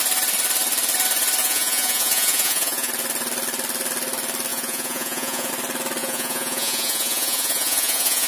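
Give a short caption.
Engine-driven sawmill circular saw rip-cutting boards lengthwise.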